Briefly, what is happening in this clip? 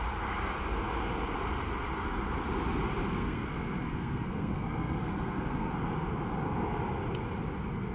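Airbus A320-232's two IAE V2500 turbofan engines at takeoff thrust, a loud jet roar as the airliner races down the runway, lifts off and climbs away.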